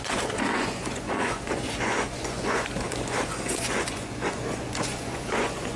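A person chewing a mouthful of cake rusk close to the microphone: a soft crunch with each chew, in a regular run of a little under two chews a second.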